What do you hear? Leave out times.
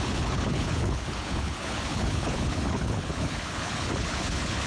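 Tornado-force storm wind blowing hard with heavy rain, buffeting the microphone in a dense, steady rush.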